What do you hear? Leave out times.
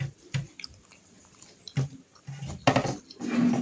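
Close-miked wet chewing and mouth sounds of eating soft rice and kadi by hand.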